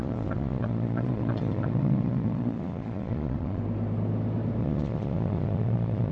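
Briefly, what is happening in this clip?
Scania P410 truck's diesel engine running while driving.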